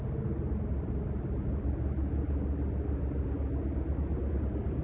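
A low, steady rumbling drone with faint held tones, the kind of dark ambient bed laid under a horror film's opening shots.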